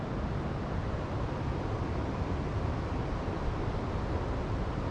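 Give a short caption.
Steady, even rushing noise with no change in level.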